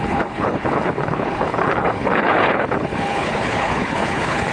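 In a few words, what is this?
diesel locomotive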